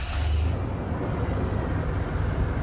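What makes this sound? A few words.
car engine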